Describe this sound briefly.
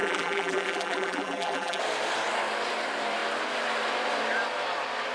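A field of dirt-track stock cars racing, a continuous mix of engines whose pitch rises and falls as the cars go around the oval.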